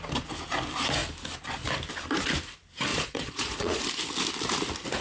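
Cardboard packing inserts being handled and pulled out of a mixer-grinder box: cardboard rustling and scraping, with a few sharp knocks at irregular intervals.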